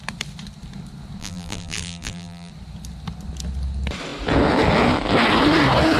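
Wood campfire in a steel fire ring crackling, with sharp irregular pops. About three and a half seconds in it cuts off and louder rustling of tent fabric takes over as the tent door is opened.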